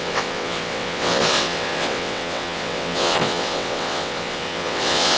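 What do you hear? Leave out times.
A corn snake shifting over wood-chip bedding.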